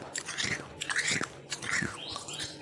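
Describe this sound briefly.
A person chewing ice and freezer frost.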